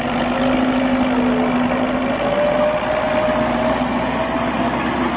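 Small 4x4 car's engine running under load as it drives through shallow river water, over a steady rushing splash of water pushed aside by the car. The engine note climbs slowly.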